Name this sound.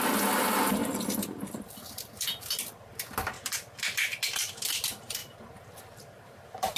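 water tap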